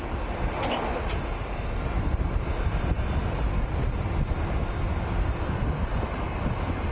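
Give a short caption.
Heavy wind rush and low rumble on the microphone of a Honda Click 125i scooter riding along a road.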